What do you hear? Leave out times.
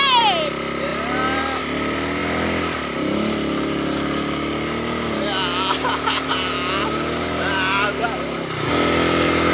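A small ATV engine running and being revved over a muddy track, its pitch rising and falling with the throttle.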